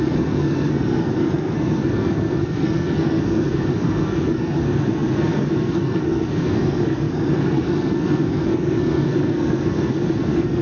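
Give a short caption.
Steady cabin drone of a Boeing 757-232 airliner in flight, heard from a window seat behind the wing: turbofan engine hum and rushing airflow, with a constant low-pitched hum running through it.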